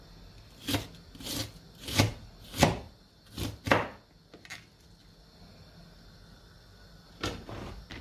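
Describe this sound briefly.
Kitchen knife chopping an onion on a plastic cutting board: about ten separate knocks, unevenly spaced.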